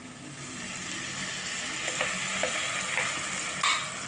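Hot oil steadily sizzling in a pan of sautéed onions as a white ground paste is scraped in from a steel bowl, with a few light clicks of the bowl and utensil. The sharpest click comes near the end.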